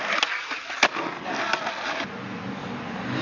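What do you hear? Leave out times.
Skateboard rolling on pavement, the wheel rumble building up.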